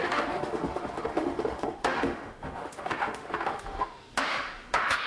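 Cardamom pods being crushed in a small mortar and pestle: a series of knocks and gritty grinding strokes, about one a second, as the pods are worked toward a powder.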